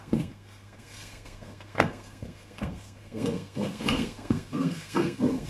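Border Collie puppies and their mother play-fighting: short dog vocalisations and scuffling, a few isolated ones at first, then a quick run of them in the second half.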